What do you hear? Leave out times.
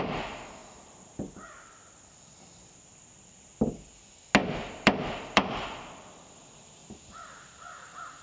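Knocks and taps on wooden boards as a window frame is fitted into a plank-walled outhouse.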